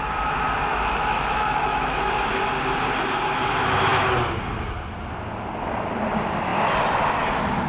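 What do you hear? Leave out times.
Freightliner intermodal container train passing close by at speed.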